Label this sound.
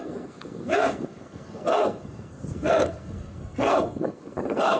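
marching boots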